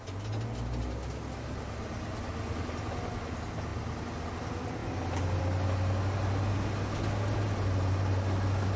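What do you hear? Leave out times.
In-cab sound of a 1968 International Harvester 1100D pickup's 345 cubic-inch V8 pulling steadily at road speed, with tyre and road noise.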